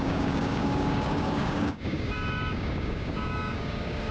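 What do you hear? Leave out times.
A 2006 Porsche 911's 3.6-litre flat-six and a stock 2007 Mustang GT's 4.6 V8 accelerating hard side by side at wide-open throttle, the engine note repeatedly rising in pitch and dropping back at each upshift. Three short beeps sound before each of the two runs.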